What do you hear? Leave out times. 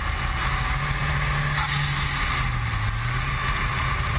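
Ford Escort RS Cosworth's turbocharged 2.0-litre four-cylinder driven hard on track.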